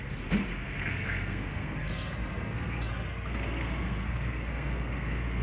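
Steady low rumble of a car's engine and tyres heard from inside the moving car's cabin, with a knock about half a second in and two short high-pitched squeaks a second apart a little later.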